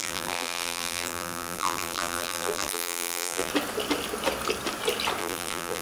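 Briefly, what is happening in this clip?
People slurping instant ramen noodles in broth.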